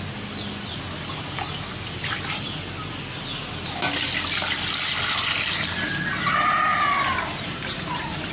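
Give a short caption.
Water splashing as raw pork is washed by hand in a metal bowl of water.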